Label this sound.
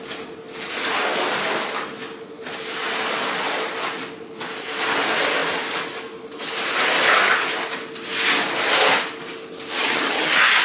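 carpet cleaning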